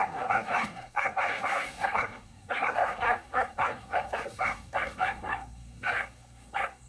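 Dog yipping and barking in quick runs of short, high-pitched calls, several a second, with brief gaps between the runs.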